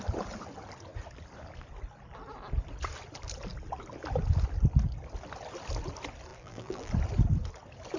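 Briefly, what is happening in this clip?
Kayak paddle strokes in calm water: splashing and dripping from the paddle blades and water lapping at the hull.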